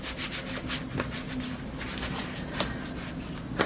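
A face wipe rubbed over the skin in quick, repeated scratchy strokes, several a second, wiping off excess foundation; faint.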